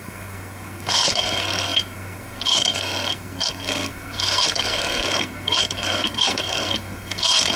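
Desk telephone being dialed: a string of short clicks and scrapes from the dial, roughly one or two a second, with brief pauses between.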